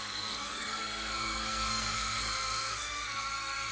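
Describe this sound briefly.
Syma S37 Raptor remote-control helicopter's electric motor and rotors whining in flight, the pitch rising and falling as the throttle changes.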